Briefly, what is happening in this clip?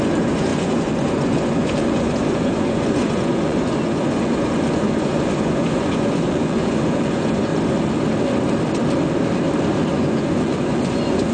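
Airbus A320 on its takeoff roll heard from inside the passenger cabin: a loud, steady roar of the jet engines at takeoff power, with no change in level.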